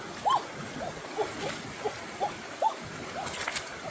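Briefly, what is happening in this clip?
Shallow stream running over rocks, trickling and gurgling, with many short irregular bubbly plinks and a few faint splashes.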